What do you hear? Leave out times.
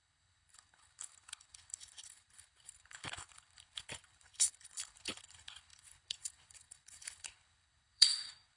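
A thin metal tool scraping and crumbling pressed eyeshadow in a plastic compact: runs of crisp, scratchy little clicks and crunches.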